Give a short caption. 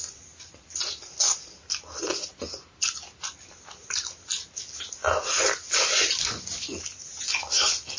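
Mouth sounds of a person eating: biting meat off a chicken drumstick and chewing it with rice, a steady run of short clicks.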